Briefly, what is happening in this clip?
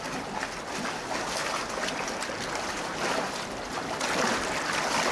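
Fast river current rushing, with the splashing of wildebeest swimming across it.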